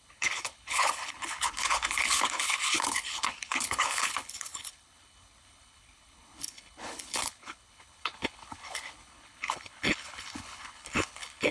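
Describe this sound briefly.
Paper cards and a small paper desiccant sachet handled in a cardboard box.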